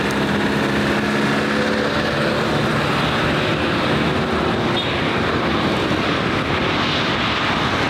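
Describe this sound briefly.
Airbus A350's Rolls-Royce Trent XWB jet engines running loudly and steadily as the airliner touches down and rolls out on a wet runway, with faint shifting engine tones under the noise.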